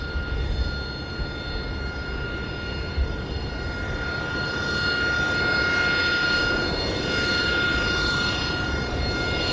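AV-8B Harrier II's Rolls-Royce Pegasus turbofan running as the jet taxis: a steady high-pitched whine over a rushing jet noise that swells and eases a few times in the second half.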